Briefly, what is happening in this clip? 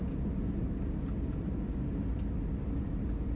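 Steady cabin noise of an Airbus A320 on approach: engine and airflow rumble heard from inside the cabin.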